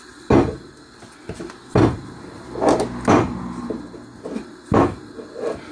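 Four sharp wooden knocks about a second and a half apart, with fainter taps between them: a wooden rolling pin knocking on the worktop as chapati dough is rolled out.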